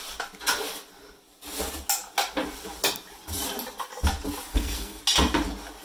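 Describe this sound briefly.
Irregular clicks and light knocks of an MTH O-scale Norfolk Southern model crane car being handled and turned over in the hands.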